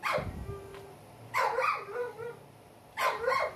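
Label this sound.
dog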